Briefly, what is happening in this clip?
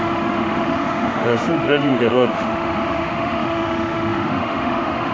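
Shantui motor grader's diesel engine running at a steady speed close by as it grades a dirt road, a loud drone holding one pitch.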